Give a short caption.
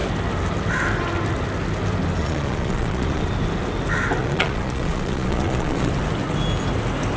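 Thick chicken curry simmering in a cast iron pan: a steady bubbling, crackling hiss.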